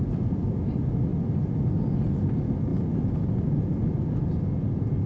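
Airbus A320 jet engines at take-off power, heard from inside the cabin: a steady, deep roar with a faint steady whine above it, as the airliner lifts off and climbs.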